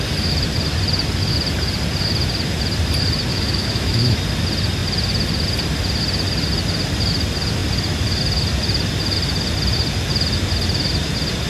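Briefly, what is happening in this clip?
Tropical forest ambience: an insect chirping in a high, even pulse over a steady hiss.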